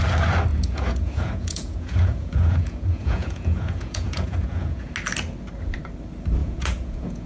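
Plastic gallon jug of tea being handled and its cap worked open: scattered small, irregular clicks and crackles of plastic.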